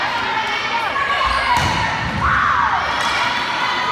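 A volleyball rally on an indoor gym court: the ball is struck with a sharp hit a little under two seconds in. Behind it runs a steady din of crowd and players' voices, with a short loud call about halfway through.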